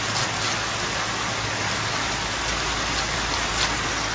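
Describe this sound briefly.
A steady rushing background noise, like running water, with a few light knife clicks as a red onion is cut over a wooden tray.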